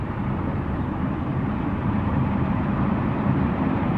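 Sulzer-engined diesel-electric freight locomotives working under load, a steady low engine drone that grows slowly louder as the train approaches.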